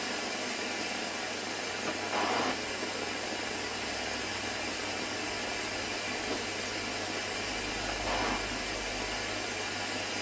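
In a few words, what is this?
radio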